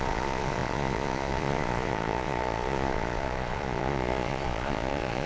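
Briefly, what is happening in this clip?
Tobu 9000 series electric train running through a subway tunnel, heard from inside the car: a steady rumble of wheels and running gear with a thin whine of steady tones from the traction equipment.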